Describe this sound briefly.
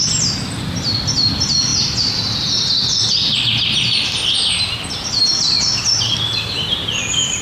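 Songbirds singing.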